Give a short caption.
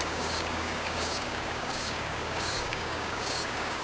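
River current rushing steadily over shallow riffles.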